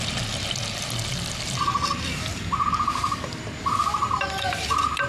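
Thick curry bubbling and being ladled from a clay pot, with a ladle clinking twice against a steel plate near the end. From about two seconds in, a bird calls in short trills repeated about once a second.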